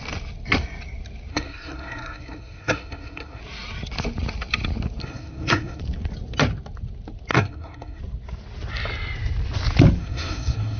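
Wooden pole and boards knocking against each other and the ground as they are set in place: about seven sharp knocks spread out, three of them close together in the middle, the loudest and heaviest a dull thud near the end, over a steady low rumble.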